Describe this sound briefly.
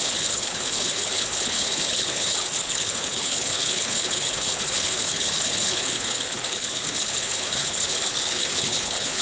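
Hail shower.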